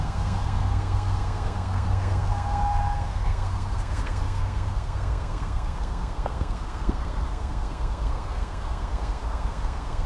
Tempelhofer Feld, Berlin, Deutschland - November ambience at the poplar trees
place revisited in November
Berlin, Germany, November 2016